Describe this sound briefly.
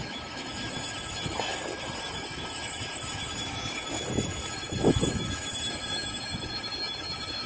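ED4M electric multiple unit departing a platform: its carriages roll past with a steady rumble and a few sharp clicks.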